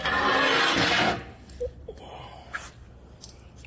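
Handling noise: a rubbing scrape about a second and a half long, followed by a few faint clicks.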